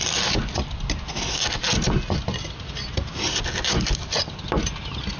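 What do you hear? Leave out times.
Cleaver slicing a ginger-like root on a round wooden chopping board: irregular sharp knife strokes knocking into the wood, some clustered quickly, others spaced out.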